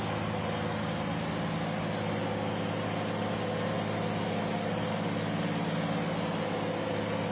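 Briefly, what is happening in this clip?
Diesel engine of a large New Holland four-wheel-drive tractor running steadily at constant speed, close by.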